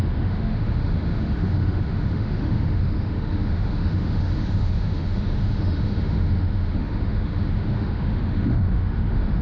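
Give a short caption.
Cabin noise of a 2020 Mazda CX-30 AWD, with its 2.5-litre four-cylinder, driving at highway speed: a steady low rumble of road, tyre and engine noise. A faint whine climbs slowly in pitch, and a few soft thumps come from the road surface.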